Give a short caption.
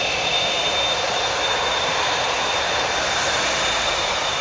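Airbus A380-861's four Engine Alliance GP7200 turbofan engines running as the airliner rolls along the runway and taxis past.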